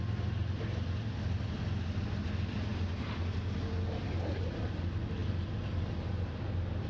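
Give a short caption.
Freight train crossing a steel truss bridge: a steady low rumble from the diesel locomotives and the rolling gondola cars.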